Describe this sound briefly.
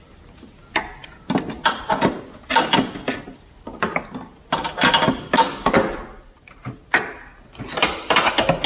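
Metal A/C refrigerant lines and their fittings being handled and fitted at the condenser: irregular clinks, clicks and light knocks of metal on metal.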